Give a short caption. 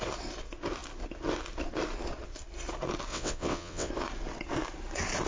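Frozen matcha ice being crunched and chewed close to the microphone: a dense, irregular run of sharp cracks and crackles as the ice breaks between the teeth.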